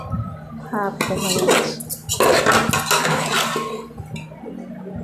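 Metal spoon scraping and clinking against a metal pot while mixing cooked rice, with a run of quick clattering strokes in the middle.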